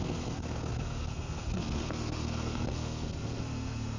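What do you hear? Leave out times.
Motorcycle engine running at road speed.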